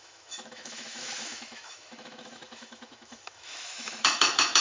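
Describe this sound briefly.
Hand mixing flour, egg yolks and melted butter in a glass bowl, a soft rubbing and stirring noise.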